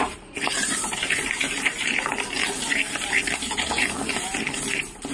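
Mustard seeds roasting in a large metal pan, stirred with a wooden spatula: a dense rustle of many small ticks as the seeds shift and toast.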